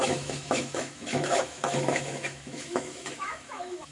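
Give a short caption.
Chopped green beans, tomato and onion frying in oil in an aluminium kadai, sizzling, while a perforated steel ladle stirs them, scraping and clinking against the pan.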